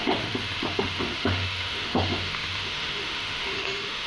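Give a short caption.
Shredded carrot, beetroot and capsicum sizzling as they fry in a steel kadai.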